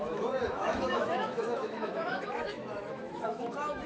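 Several spectators talking at once: overlapping chatter of voices, with no single voice standing out.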